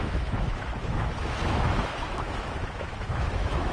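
Wind buffeting the microphone, with small waves washing and foaming over a rock ledge at the water's edge.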